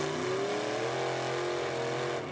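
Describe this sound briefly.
The 540 cubic-inch big-block Chevy V8 of a monster truck.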